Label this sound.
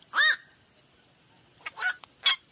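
night heron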